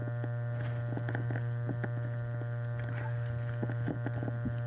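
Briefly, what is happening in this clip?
A loud, steady electrical hum with a stack of overtones, unchanging throughout.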